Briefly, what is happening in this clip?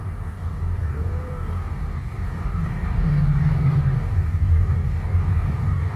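Wind buffeting the microphone of a camera held out in the airflow beneath a parasail: a constant, uneven low rumble.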